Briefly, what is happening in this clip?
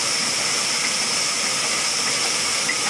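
Belt-driven vertical band saw running and sawing lengthwise through a large log, a steady loud hissing noise of the blade in the wood.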